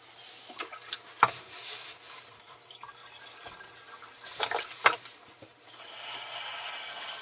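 Distilled water trickling from an upside-down plastic bottle into a lead-acid battery cell, a steady filling hiss that starts about five and a half seconds in, after a few sharp knocks from handling the bottle. The battery is being topped up because its cells have run low on water.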